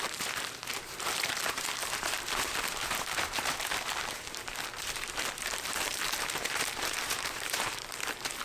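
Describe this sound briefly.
Plastic bag holding chicken tenders and dry breading being shaken to coat them: a continuous rustle of the bag with many fine clicks.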